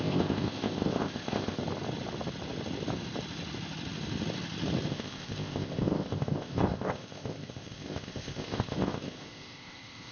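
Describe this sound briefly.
Single-cylinder diesel engine of a two-wheel walking tractor running with a fast, chugging beat, uneven while it works to free the machine from deep paddy mud.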